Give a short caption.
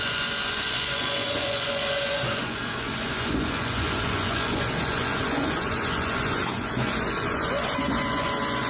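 Baker band resaw line running: a steady hissing machinery din from the 40 hp electric saw and its hydraulically driven conveyors and rollers, with faint recurring tones and a few knocks.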